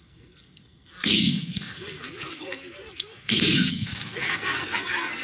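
Two shotgun blasts about two seconds apart, with a flock of Canada geese honking around and after the shots.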